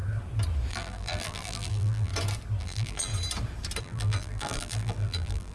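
Irregular metallic clicks and clinks of a wide-nose wrench and C-clamp working on a rear brake caliper as the caliper piston is twisted back into its bore. A short ringing clink comes a little past three seconds. A low, uneven rumble runs underneath.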